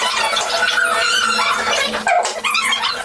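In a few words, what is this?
animal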